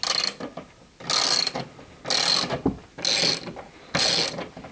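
Hand socket ratchet tightening a bolt that holds a TV wall-mount bracket to the wall: a quick run of pawl clicks on each back-stroke, about one run a second.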